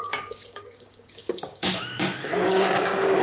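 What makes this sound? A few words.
stick blender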